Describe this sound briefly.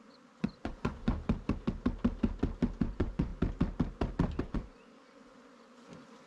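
Honeybee swarm buzzing steadily.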